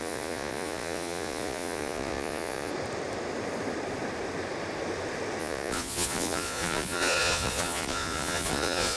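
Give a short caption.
A steady, even rushing noise outdoors.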